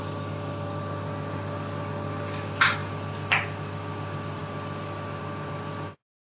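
Steady electric hum of a Panasonic NU-SC100W steam convection oven running, low with a faint higher tone. Two sharp clicks come about two and a half seconds in, and the sound cuts off suddenly near the end.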